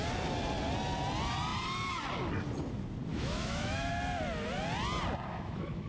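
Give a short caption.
FPV freestyle quadcopter's Xing 2206 1700Kv brushless motors spinning Ethix S4 props.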